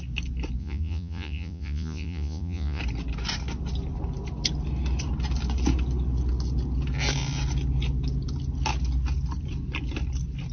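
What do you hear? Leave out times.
Close-up chewing and biting of buffalo chicken salad, with crunches and the clicks of a fork picking at a plastic takeout tray, over a steady low hum.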